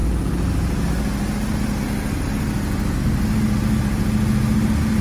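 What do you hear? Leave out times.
2008 Aprilia Tuono Factory's 1000 cc V-twin engine running just after a start.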